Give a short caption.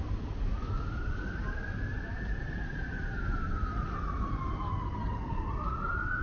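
Emergency vehicle siren on a slow wail.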